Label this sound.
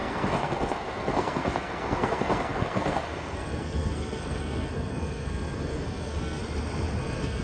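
passenger train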